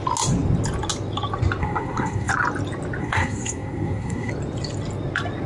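Soda water poured from a plastic bottle into a glass over ice cubes: quiet fizzing with scattered drips and ticks, the sharpest about three and a half seconds in.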